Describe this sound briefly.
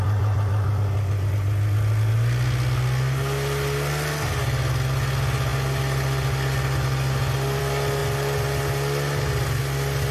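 Snowmobile engine running at low speed while pulling children on tubes.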